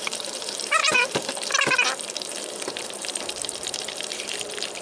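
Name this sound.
pouring liquid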